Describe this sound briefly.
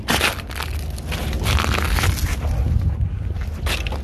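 Footsteps crunching on dry wood-chip mulch and fallen oak leaves, in irregular steps.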